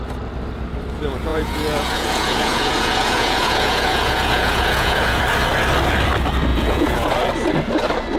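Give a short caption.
Polaris Voyageur 600 snowmobile engine running steadily.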